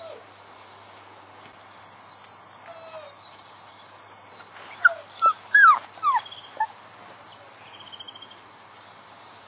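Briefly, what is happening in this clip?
Four-week-old Dalmatian puppies whimpering and squeaking in short, high-pitched cries scattered throughout.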